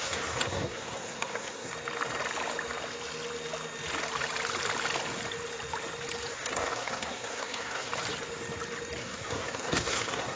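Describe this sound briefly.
Sea water rushing and lapping along a moving kayak's hull, with a steady high whine throughout.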